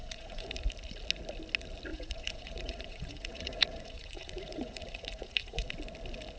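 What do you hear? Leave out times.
Underwater sound picked up by a camera held under the water: a low sloshing rumble of moving water that swells and fades, with many scattered sharp clicks and crackles and a wavering hum.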